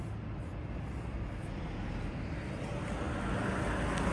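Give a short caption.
A road vehicle passing by.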